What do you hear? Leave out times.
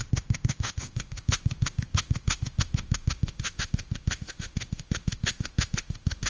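Rapid fingernail tapping and scratching on a small white hand-held object right at a microphone, a fast run of crisp ticks.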